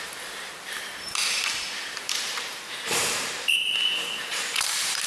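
Sharp clacks of hockey sticks and puck on an indoor roller hockey rink, with a short high whistle blast just after three and a half seconds in, the loudest moment.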